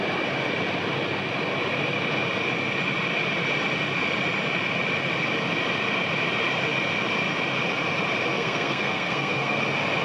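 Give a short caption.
Turbofan engines of an Embraer E-Jet airliner running at taxi power.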